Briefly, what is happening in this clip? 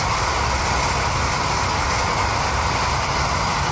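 Vande Bharat Express electric train set running past.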